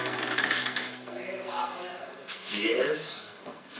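Indistinct human voices over a steady noisy background, with a few small knocks.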